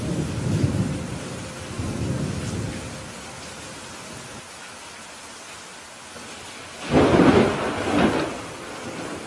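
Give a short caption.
Steady rain in a thunderstorm, with repeated rolls of thunder.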